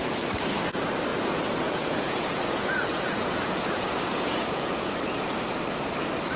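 Steady rush of flowing river water, with a few faint bird chirps and a quick series of falling high bird calls near the end.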